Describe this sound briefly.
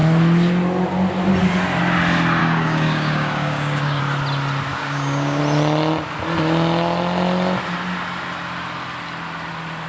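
Volvo 1.9 T4's turbocharged four-cylinder (B4194T) with a 3-inch downpipe and twin 2.75-inch mufflers, accelerating hard past.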